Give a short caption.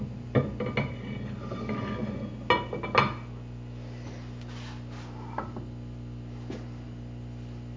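Cast-iron cross slide of a Hardinge HLV-H lathe handled on the saddle's dovetail ways.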